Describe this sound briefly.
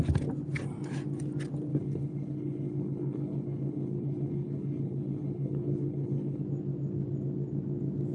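Electric trolling motor on a kayak humming steadily.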